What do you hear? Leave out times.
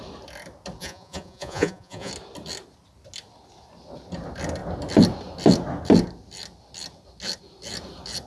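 Irregular metal clicks and clanks of hand tools working on a car's rear brake caliper.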